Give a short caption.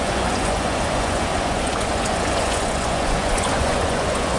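Steady rushing of fast river current.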